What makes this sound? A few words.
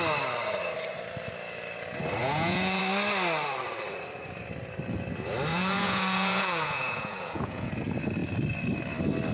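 chainsaw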